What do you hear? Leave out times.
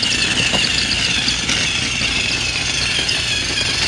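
Battery-powered Thomas & Friends toy train running on plastic track: a steady motor whir with the rattle of its wheels and trucks.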